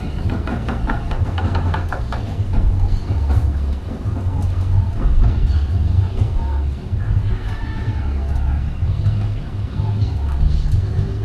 Taganga, casa de Carburo 10am
pájaros y pikos en un lunes muy tranquilo, desde la puerta del hogar
Magdalena, Colombia